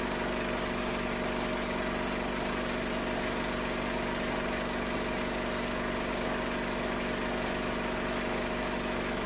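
Steady machine hum with a hiss over it, holding the same pitch and level throughout.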